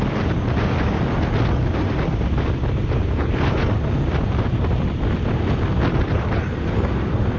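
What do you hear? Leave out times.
Go-kart engine running hard at racing speed, heard from onboard the kart: a loud, steady engine noise with no letting up.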